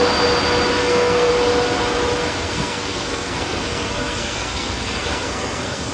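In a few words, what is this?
diesel locomotive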